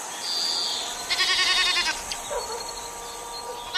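A goat bleating twice, a quavering, rapidly pulsing call about a second in and again at the very end. A brief high whistle comes before it, about half a second in.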